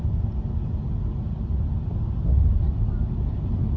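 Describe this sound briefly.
Steady low rumble of a car driving along a road, heard from inside the cabin, with tyre and road noise above it.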